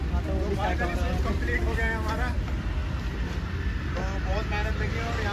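Steady low rumble of a vehicle engine running close by, with people's voices talking over it.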